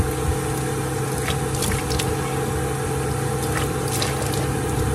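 Running tap water splashing as a man scoops it in his hands and washes his face, with irregular splashes, over a steady low hum.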